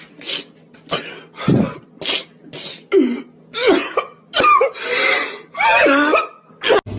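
A man crying hard: a run of short, gasping sobs, then longer wailing sobs that slide up and down in pitch, cut off abruptly near the end.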